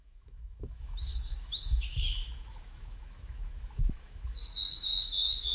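Male blue-and-white flycatcher singing: a quick run of down-slurred notes about half a second in, then a long, slightly wavering whistle near the end that steps up to a higher note. A low rumble runs underneath, with a soft thump about three and a half seconds in.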